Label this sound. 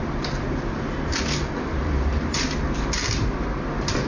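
room tone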